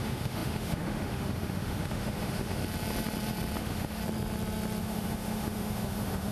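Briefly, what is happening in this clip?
DJI Phantom 2 quadcopter's electric motors and propellers buzzing steadily, heard from the camera mounted on the drone, with the pitch wavering slightly as it descends low over the ground.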